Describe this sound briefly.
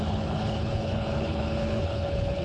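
2006 Mitsubishi Colt Ralliart's turbocharged 1.5-litre four-cylinder engine pulling hard at full throttle down a long straight, heard from inside the cabin, its pitch climbing slowly, over steady road and tyre rumble.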